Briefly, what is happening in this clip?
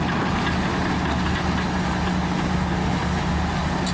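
Komatsu bulldozer's heavy diesel engine running steadily while working.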